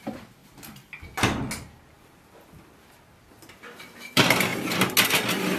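A metal baking tray being slid into an oven along the oven's rails: a loud, rattling metal scrape that starts about two-thirds of the way in. Earlier there is a single clunk with a short ring.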